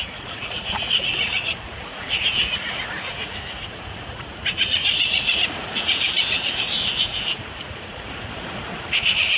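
Otters calling while mating: a series of about six high-pitched, raspy squealing calls, each lasting half a second to a second and a half, with short gaps between them.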